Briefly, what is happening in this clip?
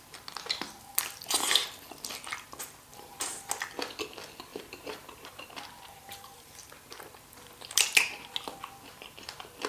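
Close-miked eating of sauce-coated chicken feet by hand: irregular wet chewing, biting and mouth clicks.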